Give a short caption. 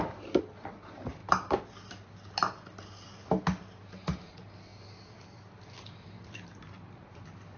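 A jug and a wire whisk knocking against a plastic mixing bowl.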